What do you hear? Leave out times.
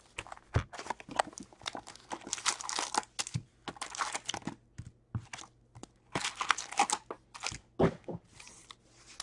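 A 2021-22 Upper Deck Series One hockey hobby box being opened and its foil card packs handled and torn open.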